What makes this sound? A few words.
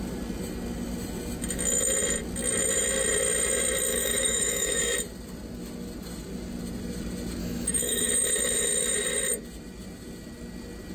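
bench grinder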